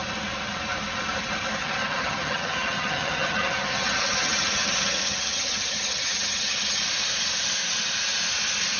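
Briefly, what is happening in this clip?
Steam locomotive No. 52322, a Lancashire & Yorkshire Railway 0-6-0, hissing steam as it starts away.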